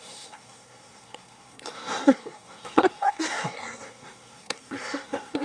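A toddler's short breathy vocal sounds and squeaky babbling, starting about one and a half seconds in after a quiet start.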